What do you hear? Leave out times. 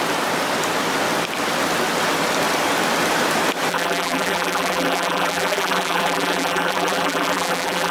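Floodwater rushing and churning into a storm drain, mixed with heavy rain; a steady rush that grows gradually louder.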